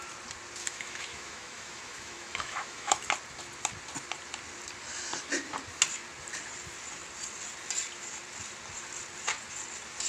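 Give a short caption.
A ladle stirring tapioca pearls into a pot of milk, with scattered clinks, knocks and scrapes of the ladle against the pot over a steady hiss.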